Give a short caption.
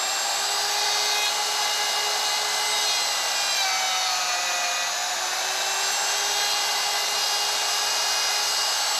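DeWalt DW618 router running with a dovetail bit, cutting half-blind dovetail sockets in a walnut board. Its steady whine sags briefly in pitch several times as the bit takes load plunging into each template finger.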